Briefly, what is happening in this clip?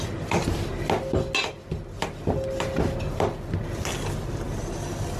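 Metal spoon stirring crumbly cottage cheese in a stainless steel mixing bowl, clinking against the bowl's side about a dozen times with a short ring from the bowl.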